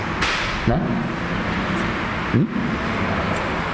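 Steady rushing background noise with a low hum under it, and a short hiss about half a second in. A man briefly murmurs "nah" and "hmm".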